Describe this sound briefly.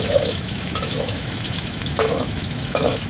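Food sizzling in a pan.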